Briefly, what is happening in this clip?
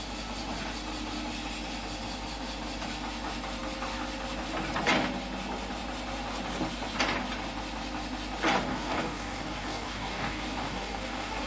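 Hitachi Zaxis 210F excavator's diesel engine running steadily under hydraulic work.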